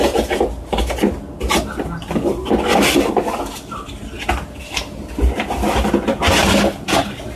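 Crumpled tissue paper rustling and crinkling as it is pulled out of a small cardboard box, with the cardboard flaps scraping and tapping; the rustling is loudest about two and a half seconds in and again near the end.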